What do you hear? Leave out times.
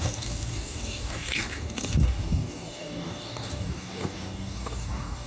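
Garden-hose water running steadily through a shop vac hose, flushing the soap out of it.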